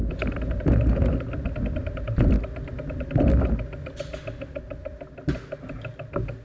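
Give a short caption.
Bicycle freewheel hub ticking rapidly and evenly as the bike rolls without pedalling, with a few heavy thumps.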